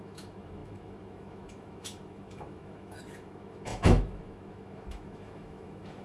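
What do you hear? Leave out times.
Scattered light clinks and knocks of kitchen crockery and utensils at a counter.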